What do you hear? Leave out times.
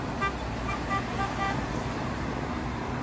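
Steady road traffic and vehicle engine rumble heard from a moving vehicle.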